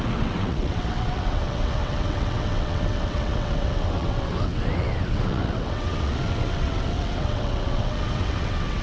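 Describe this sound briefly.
Steady rush of wind over a helmet-mounted action camera in wingsuit freefall, with faint whistling tones that waver in pitch.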